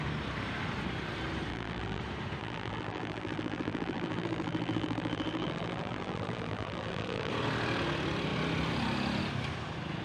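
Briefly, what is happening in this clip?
Road traffic.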